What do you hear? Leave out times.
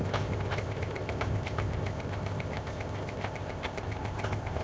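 Diesel engine of a narrow-gauge train running steadily while under way. Frequent clicks and rattles from the wheels on the track run through it.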